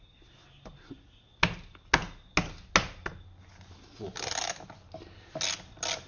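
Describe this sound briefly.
Spanner working the rear sprocket's mounting nuts loose on a motorcycle wheel hub.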